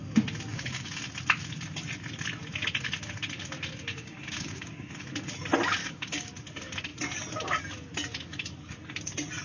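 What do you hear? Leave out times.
Panch phoron seeds spluttering and sizzling in hot oil in an aluminium karahi, a dense crackle of small pops.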